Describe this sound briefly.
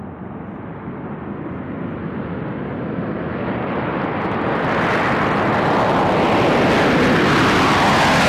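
Jet engines of military aircraft taking off, one after another. The noise swells as each jet rolls and climbs, with abrupt cuts between takeoffs; the later ones are a B-2 Spirit bomber and an F-15E Strike Eagle.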